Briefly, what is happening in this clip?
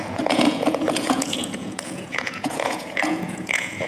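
Dry clay roll being snapped apart by hand and chewed.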